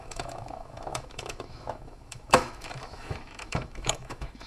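Hand-cranked Stampin' Cut & Emboss die-cutting machine: the plate sandwich rolls through the rollers with irregular clicks and cracks as the steel leaf dies cut through the cardstock, with one loud crack about two and a half seconds in.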